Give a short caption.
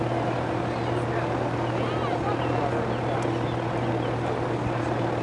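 A steady low mechanical drone like a running engine, unchanging in level, with faint distant voices and shouts over it.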